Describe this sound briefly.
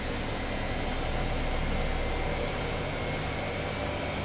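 Candy Grand'O GO145 front-loading washing machine in its spin cycle: a steady motor and drum noise with a whine that rises slowly as the drum speeds up.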